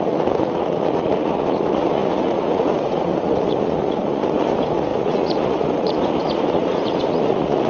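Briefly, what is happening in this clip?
Steady, even rushing noise.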